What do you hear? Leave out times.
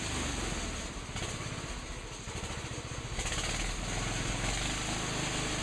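Engine of a 1968 Sears 10 XL riding tractor mower running close by, its level rising and falling.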